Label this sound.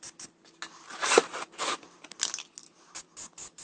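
spray can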